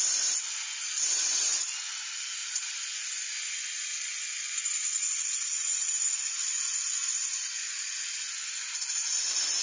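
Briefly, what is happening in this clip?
Handheld electric angle grinder with its disc grinding a stone statue: a loud, hissing grind of the disc on stone.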